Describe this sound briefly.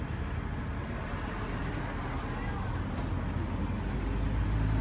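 Road traffic passing close by.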